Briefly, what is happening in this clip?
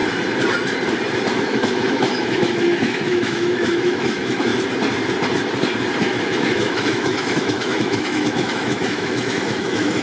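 Train rolling past on steel rails: a steady rumble with a continuous clatter of wheels over the rail joints.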